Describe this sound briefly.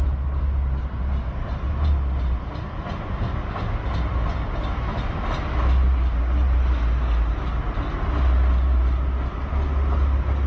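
Aeromóvel pneumatic people mover running along its elevated concrete guideway, heard over heavy low rumble of wind on the microphone.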